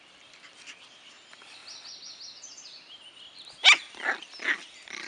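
Six-week-old shichon puppies play-fighting: one gives a sharp yap about two-thirds of the way in, followed by three shorter, weaker yaps.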